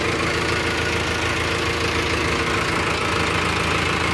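Gromax Hindustan 60 tractor's diesel engine idling steadily and evenly, its speed holding without any hunting.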